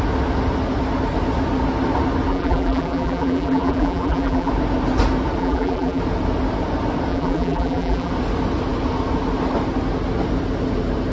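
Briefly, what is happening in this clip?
Inside a Class 150 Sprinter diesel multiple unit: the steady drone of the underfloor diesel and running gear.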